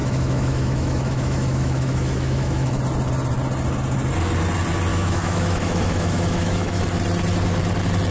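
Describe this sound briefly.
Snowmobile engine running steadily under way, heard from on board, a strong steady engine note over a broad hiss.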